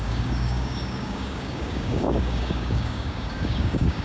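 Low, steady engine hum of a motor vehicle in street traffic close by, with a short faint sound about two seconds in.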